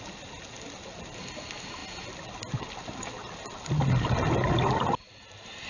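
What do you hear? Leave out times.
Underwater sound on a scuba dive: a steady hiss with scattered small clicks.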